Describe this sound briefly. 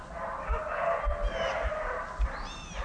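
A pack of beagles baying and howling, several voices overlapping in repeated calls, as hounds do when running a rabbit's scent trail. Dull low thumps sound under them throughout.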